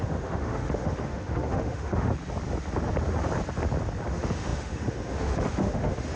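Strong wind buffeting the microphone in uneven gusts, over the rush of open harbour water.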